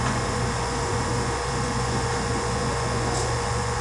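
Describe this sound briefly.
Powered dental instrument running steadily in the patient's mouth, a continuous whine and hiss with a few faint clicks.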